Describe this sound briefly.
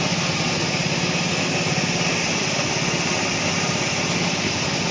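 Small petrol engine running steadily, driving a mini coffee huller, with a constant hum under a strong hiss.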